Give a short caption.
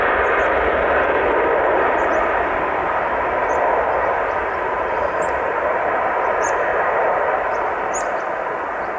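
Emirates Airbus A380's four jet engines at takeoff power during the takeoff roll: a steady rushing roar that slowly fades as the aircraft moves away down the runway.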